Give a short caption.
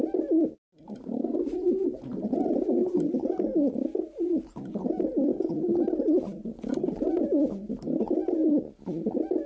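Domestic pigeons cooing, one coo running into the next almost without pause.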